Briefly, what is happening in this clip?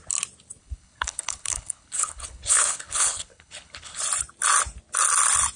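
Shakespeare spinning reel being cranked right by the microphone.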